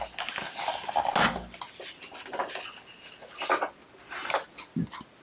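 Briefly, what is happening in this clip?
Paper and craft tools handled on a tabletop: rustling and sliding of paper with several sharp clicks and knocks.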